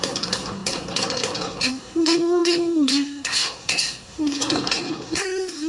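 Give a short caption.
A perforated metal spatula stirring and scraping cabbage-and-potato sabzi in a metal kadai: many quick clinks and scrapes against the pan. Under it a voice hums a tune in long held notes.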